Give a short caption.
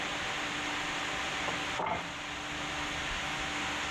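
Power tools working pressure-treated lumber.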